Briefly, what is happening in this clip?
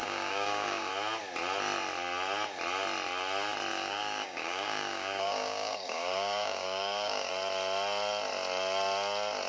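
Two-stroke chainsaw running at full throttle under load, cutting lengthwise through a large log.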